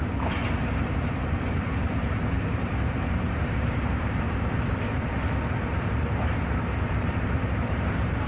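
Steady low rumble of a departing passenger train pulling away down the line.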